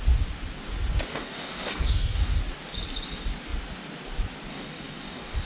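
Outdoor riverbank ambience: wind rustling leaves and buffeting the microphone as an uneven low rumble over a steady hiss. Two faint clicks come about one and one and a half seconds in, with a few short high chirps just after.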